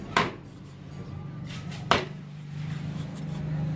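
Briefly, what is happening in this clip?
Meat cleaver chopping raw meat on a wooden chopping block: three sharp chops, with a low steady hum underneath.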